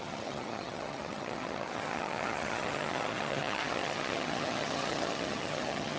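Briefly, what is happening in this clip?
Storm surf breaking and washing in: a steady rush of heavy waves.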